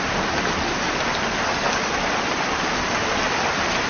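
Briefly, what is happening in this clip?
Steady rain falling, an even hiss with individual drops ticking now and then.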